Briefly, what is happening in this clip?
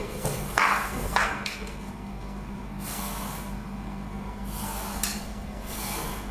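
Metal spoons clinking and scraping against stainless steel plates and a pot as fried rice is scooped and served.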